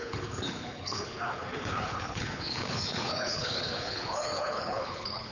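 Basketball dribbled on a hardwood gym floor, a series of sharp bounces, with spectators' voices and calls around it.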